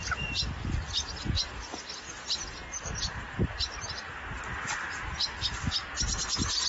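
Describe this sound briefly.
A small bird chirping again and again in short high notes.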